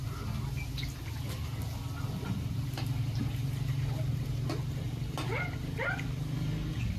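Metal tongs clicking now and then against a wok of frying patties, over a low steady hum. A few short rising squeaks come about four and a half to five and a half seconds in.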